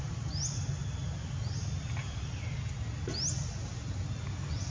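A bird calling repeatedly with short rising chirps, about one a second, over a steady low rumble.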